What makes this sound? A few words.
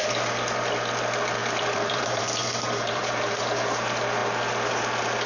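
juicer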